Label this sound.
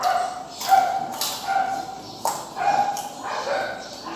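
dog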